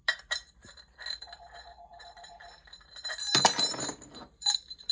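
Metal clinking and scraping from a sewing-machine servo motor's mounting bracket and bolt being handled and fitted together: scattered clicks, a short run of rapid even ticks in the middle, and a louder rattling scrape about three and a half seconds in.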